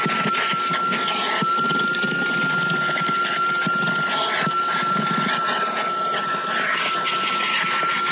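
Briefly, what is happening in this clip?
Vacuum cleaner running steadily, its hose sucking over car floor carpet, with a steady whine from the motor.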